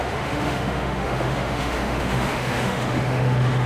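Motorboat engine running with water rushing and splashing around the hull, wind buffeting the microphone.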